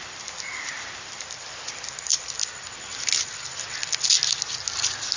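Dry, papery garlic skin crackling and crinkling as fingers peel it from the bulb, a few sharp crisp crackles starting about one and a half seconds in and coming more thickly near the end.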